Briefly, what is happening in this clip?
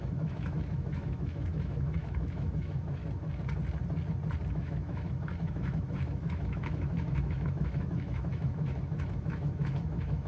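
Kenmore 80 Series top-load washing machine agitating in the wash phase of its Heavy Duty cycle: a steady low motor and transmission hum under continuous sloshing and churning of water and clothes in the tub.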